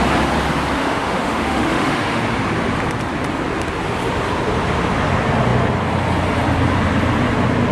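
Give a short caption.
Street traffic noise.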